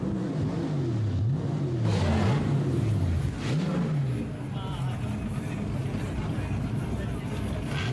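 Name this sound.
car exhaust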